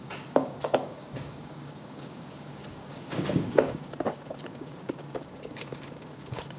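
Scattered light knocks and clicks of wooden pieces being handled and set down, with a busier stretch of handling about halfway through, over a steady low hum.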